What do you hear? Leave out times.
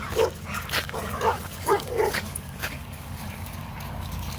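Several dogs barking and yipping in short, scattered calls as they chase and wrestle each other in play.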